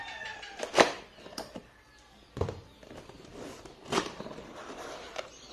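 Cardboard laptop box being handled and opened: a few separate knocks and cardboard rustles as it is laid flat and its lid is lifted, the loudest knock about half a second in.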